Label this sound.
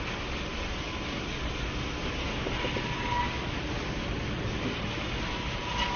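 cutting machine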